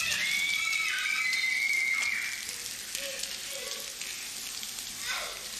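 Shower spray hissing steadily on a tiled floor, with a girl's high-pitched squeal held for the first two seconds or so.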